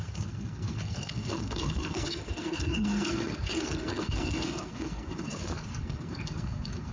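A child's bicycle with training wheels rolling over asphalt, its small wheels and frame giving a steady low rattling clatter, loudest about three seconds in.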